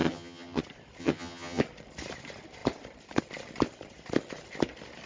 Sound effects > Objects / House appliances
OBJWhled-Samsung Galaxy Smartphone, Footsteps Perspective Shopping Cart Wheels Rolling, Looped Nicholas Judy TDC
A shopping cart rolling from a footsteps perspective. Looped. Recorded at Lowe's.
footsteps, Phone-recording, loop, perspective, foley, shopping-cart, roll